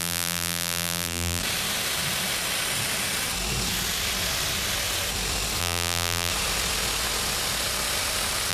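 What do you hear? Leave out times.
Steel sword-handle plate being ground on a spinning grinding wheel, shaping it to a marked outline: a steady grinding noise over the running motor.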